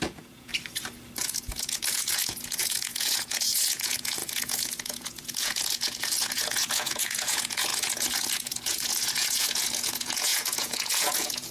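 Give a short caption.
Foil wrapper of a hockey card pack crinkled and torn open by hand.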